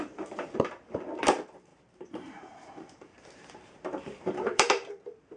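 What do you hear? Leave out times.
Irregular knocks, clunks and rustling from the head assembly of a WEN benchtop drill press being handled and lifted toward the column.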